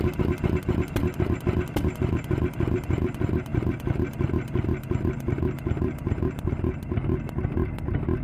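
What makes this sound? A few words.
gas engine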